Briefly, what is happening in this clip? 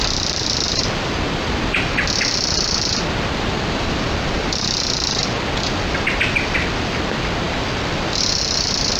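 An insect stridulating.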